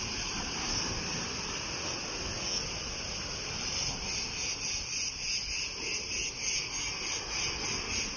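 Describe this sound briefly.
A chorus of cicadas singing steadily from the trees.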